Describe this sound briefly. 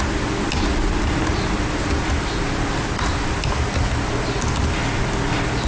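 Computer keyboard keys being pressed as numbers are typed, sharp irregular clicks one or two at a time, over a steady low background hum.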